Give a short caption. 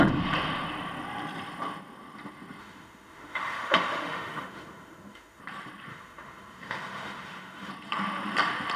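Ice hockey play on an indoor rink: skate blades scraping and carving the ice in repeated bursts.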